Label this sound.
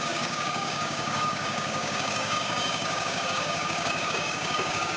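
fire pump engine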